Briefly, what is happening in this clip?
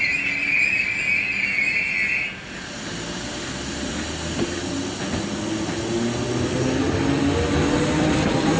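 Merseyrail electric multiple unit pulling out along the platform.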